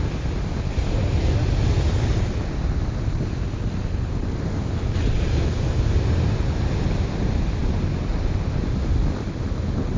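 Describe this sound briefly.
Ocean surf breaking and washing up the sand, with heavy wind buffeting on the microphone.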